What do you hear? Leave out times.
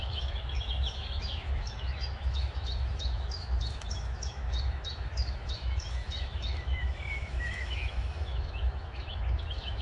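Outdoor ambience dominated by wind rumbling on the microphone, with a steady rushing hiss underneath.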